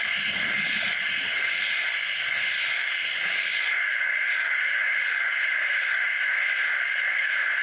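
Steady hiss of moving water heard underwater, with a faint low rumble about half a second in.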